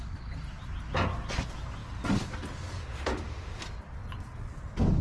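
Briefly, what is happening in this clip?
Doors and latches on a truck body being handled: a string of knocks and clatters.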